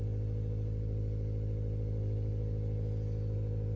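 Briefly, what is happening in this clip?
A Scion FR-S's FA20 2.0-litre flat-four boxer engine being started on its first run after an Accusump oil accumulator install. A short repeating beep and brief cranking come first.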